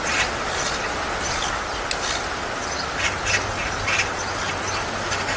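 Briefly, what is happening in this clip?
Birds calling in short, irregular chirps over a steady outdoor hiss.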